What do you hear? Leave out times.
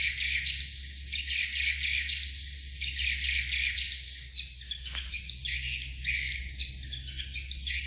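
Swiftlet calls: rapid, repeated short chirps over a steady high-pitched drone and a low hum.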